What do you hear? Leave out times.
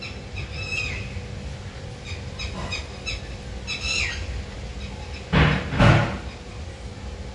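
Pet parrot calling.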